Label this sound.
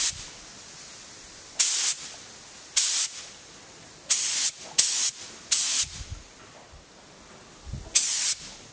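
compressed air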